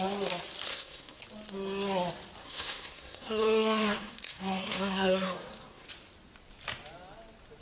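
Trapped brown bear caught by a leg in a wire snare, bawling four times in long, steady moans of under a second each, about a second apart, a sign of its distress and likely pain. A few faint clicks follow in the quieter last two seconds.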